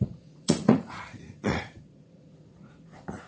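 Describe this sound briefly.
Light knocks of a kitchen knife on a wooden cutting board as raw chicken breast is sliced.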